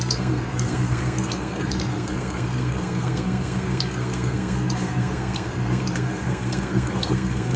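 Pakoras deep-frying in hot oil in a kadhai: a steady sizzle with scattered crackles and pops as fresh lumps of besan batter hit the oil. A steady low hum runs underneath.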